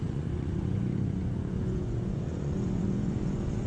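Motorcycle engine running steadily while riding in traffic, with road and wind noise as heard from on the bike.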